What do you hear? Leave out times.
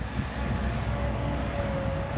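Caterpillar E120B hydraulic excavator running under load as it digs and swings.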